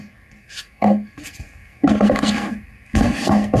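A phone being set into the tray of its cardboard retail box and the lid slid on: a few short scrapes and taps of cardboard and plastic, then a longer rub with a low thump near the end as the box closes.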